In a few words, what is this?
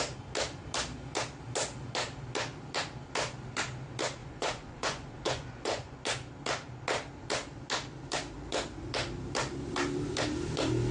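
hand slaps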